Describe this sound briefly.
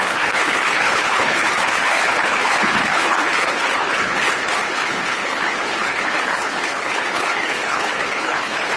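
Standing ovation from a chamber of senators.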